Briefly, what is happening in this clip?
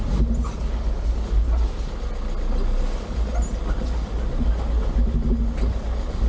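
Off-road SUV driving over a rough trail: a steady, low engine and drivetrain rumble with road noise over it.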